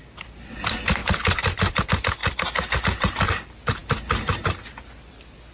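Brush stippling: a paintbrush dabbed rapidly against a small plastic barrel casting on a cardboard base, giving quick light taps about five or six a second, with a brief break before a last short run.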